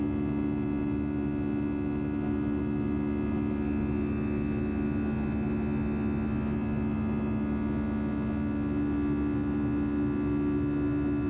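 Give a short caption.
Jet engine of an Airbus A320 heard from inside the cabin during the climb: a steady drone carrying several fixed tones.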